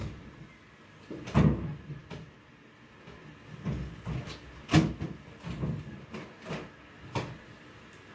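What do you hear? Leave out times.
Upright or canister vacuum cleaner running steadily with a whine.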